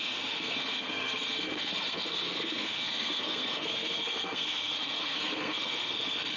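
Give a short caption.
Handheld electric mixer running steadily with a high motor whine, its beaters whipping buttercream in a metal pot.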